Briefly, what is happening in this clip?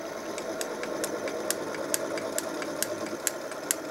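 Mini mill running with a 16 mm end mill taking a light finishing cut across the face of a brass bearing half.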